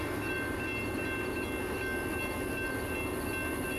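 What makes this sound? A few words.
train horn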